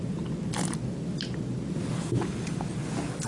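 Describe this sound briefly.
Wine tasting mouth sounds: two short slurps of red wine drawn in with air.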